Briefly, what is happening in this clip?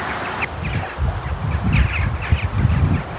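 A flock of jackdaws calling, many short sharp calls scattered throughout, over wind rumbling in gusts on the microphone.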